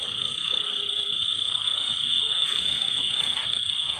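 Crickets chirring in a steady, continuous high-pitched trill.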